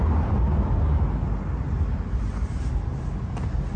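Low, steady background rumble with no distinct event in it.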